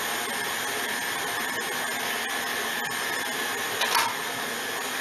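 KitchenAid Classic tilt-head stand mixer motor running steadily while mixing bread dough, with one brief clink about three and a half seconds in.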